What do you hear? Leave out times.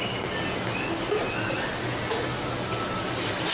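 Wooden spatula scraping and knocking against an iron tawa as a stuffed toast is pushed about and lifted off the griddle: a series of short knocks and scrapes.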